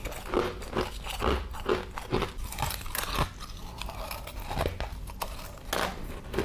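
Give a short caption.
Close-up biting and chewing of brittle pink frozen frost ice: dense crisp crunches and crackles throughout, with a few sharper, louder bites standing out.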